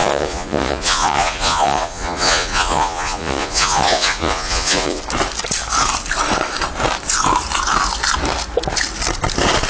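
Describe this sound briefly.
Close-miked crunching and chewing as a person bites off and chews pieces of a brittle blue crystalline sweet slab, with sharp, crackling crunches close together.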